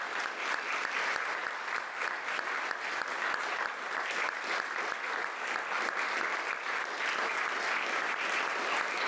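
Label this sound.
audience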